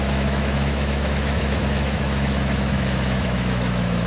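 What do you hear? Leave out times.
A four-wheel-drive off-roader's engine running steadily under load in a mud bog.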